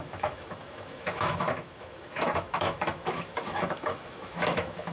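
Scattered knocks, clicks and light clatters of a Hoover Junior 1346A vacuum cleaner's motor being lowered by hand into its plastic housing, hard parts bumping against the case. The loudest knock comes about one and a half seconds in, with smaller ones near the middle and near the end.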